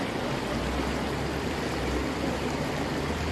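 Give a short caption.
Shallow rocky creek running over stones.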